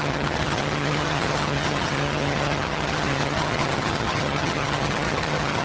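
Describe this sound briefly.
Flexify quadcopter's electric motors and propellers, heard from the onboard camera: a steady hum whose pitch shifts up and down as the throttle changes during a descent, under a constant rushing noise of wind and prop wash on the microphone.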